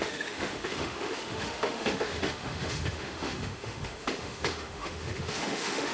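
Passenger train rolling along, heard from aboard: steady running noise of the cars, with irregular clicks and clacks from the wheels passing over rail joints.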